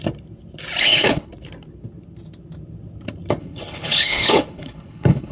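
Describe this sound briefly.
Cordless impact driver run in two short bursts, each building to a sharp finish as a screw is driven home into the motor's gearbox cover, with a few sharp clicks and knocks of screws and the tool being handled between.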